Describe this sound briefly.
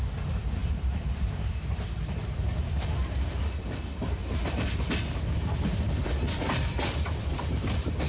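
Moving passenger train heard from inside the coach: a steady low rumble of wheels on rail.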